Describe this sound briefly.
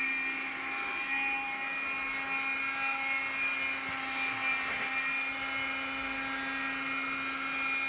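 iRobot Scooba floor-washing robot running as it scrubs a wet tile floor: a steady motor whir with a high whine over a lower hum.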